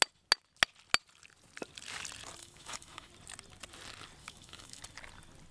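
A knife being driven into a whole green jackfruit: five sharp strikes on the back of the blade, about three a second, then a wet crackling and tearing as the rind and flesh are pried apart.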